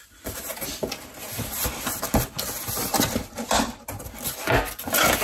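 Cardboard shipping box opened by hand: tape pulled loose and flaps scraping and rustling, with irregular crinkles and sharp snaps about three and a half and four and a half seconds in.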